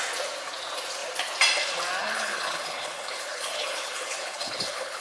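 Hot wok steadily sizzling and hissing on the stove as it steams, with one sharp metallic clink about a second in.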